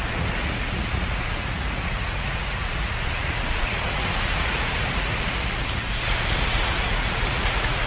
Fishermans Village, Dio-Olympos - Fishermans Village 28th of October
Sunny but wildy day.